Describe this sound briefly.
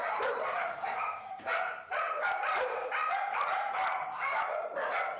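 Many kennelled dogs barking at once, a loud, unbroken din of overlapping barks and yaps.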